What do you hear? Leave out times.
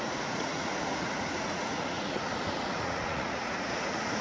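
Steady surf of small waves breaking along the shore, an even rushing noise.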